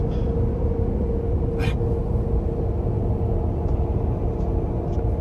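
Steady road and tyre rumble inside the cab of a Ford F-150 Tremor pickup cruising at highway speed, with a constant hum running through it. A single short click about two seconds in.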